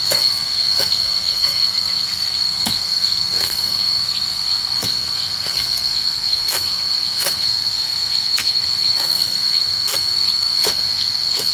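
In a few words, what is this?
hoe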